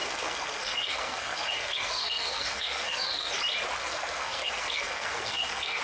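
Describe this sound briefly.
A small stream running steadily over rocks.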